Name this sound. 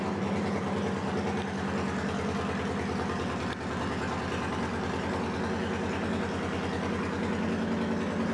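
motorcycle engine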